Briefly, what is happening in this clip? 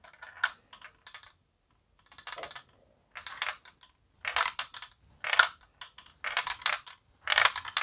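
Small ball rolling and clicking against the plastic LEGO bricks of a handheld tilt maze as it is tilted: irregular clicks and short rattles with brief pauses.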